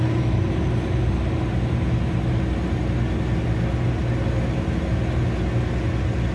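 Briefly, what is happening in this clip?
Engine and machinery of a water weed harvester running steadily.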